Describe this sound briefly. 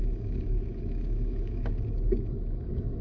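Steady rumble of a knobby mountain-bike tyre rolling on an asphalt path.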